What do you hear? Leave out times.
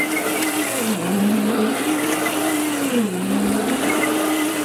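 Small solar-charged electric go-kart driving and turning on asphalt: its motor whines.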